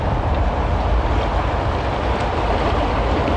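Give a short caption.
Waves washing and breaking among rocks at the water's edge, with wind buffeting the microphone as a steady low rumble.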